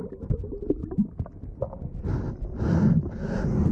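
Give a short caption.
A paddleboarder falling into the sea, heard through a submerged action camera.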